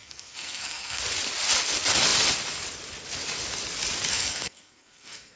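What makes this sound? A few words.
rustling leaves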